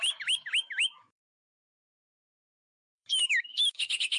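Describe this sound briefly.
Male common iora calling: a quick run of five short notes that dip and rise.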